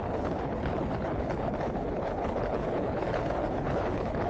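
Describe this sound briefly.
Honda CBF1000 motorcycle cruising at a steady speed: an even, muffled rush of wind and engine noise with no change in pace.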